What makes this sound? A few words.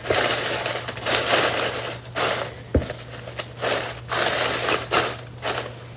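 dry leaves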